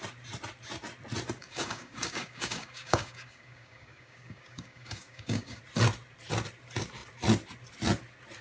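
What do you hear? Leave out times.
A box cutter's blade slicing and scraping along the packing tape and cardboard of a large shipping box: a string of short, irregular scratches and rips.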